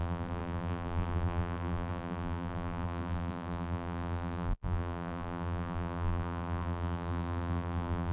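Outdoor ambience: a steady low rumble with a small bird singing a quick run of high, falling chirps from about two to four seconds in. The sound drops out for an instant about halfway through.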